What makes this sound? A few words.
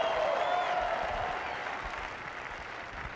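audience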